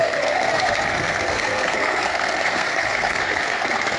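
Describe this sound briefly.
An audience applauding.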